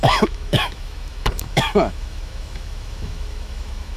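Brief vocal sounds from a man, with a couple of sharp clicks or knocks about one and a half seconds in, then only a low steady rumble.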